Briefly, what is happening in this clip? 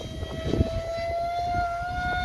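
ElectriFly F-16 Falcon model jet's electric ducted fan whining steadily in flight.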